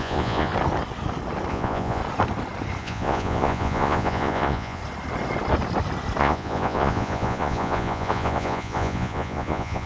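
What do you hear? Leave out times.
Motorcycle ride.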